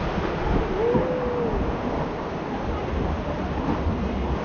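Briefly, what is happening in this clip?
Water rushing around a river rapids ride raft, with wind buffeting the microphone.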